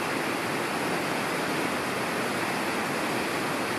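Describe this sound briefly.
Hara Fudo Falls, a tall waterfall, plunging into its pool in a steady, unbroken rush of falling water.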